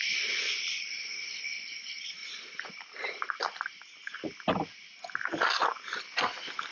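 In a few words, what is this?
crickets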